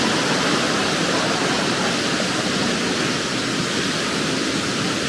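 Steady rush of a 32 m waterfall, an even hiss with no breaks.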